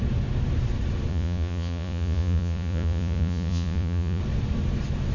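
Cabin noise of a Stadler FLIRT electric multiple unit running at speed: a steady low rumble of wheels rolling on the rails, with a few faint ticks.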